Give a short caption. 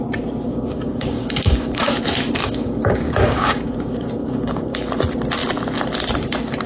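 Dry, papery onion skin being peeled and crinkled by hand, with scattered sharp taps and knocks on a wooden cutting board, over a steady low hum.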